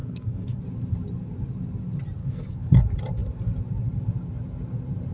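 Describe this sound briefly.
Steady low road and engine rumble heard inside a Ford car's cabin while driving at highway speed.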